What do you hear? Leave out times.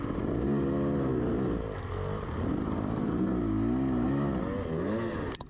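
Beta Xtrainer 300 two-stroke single-cylinder enduro motorcycle engine under repeated bursts of throttle.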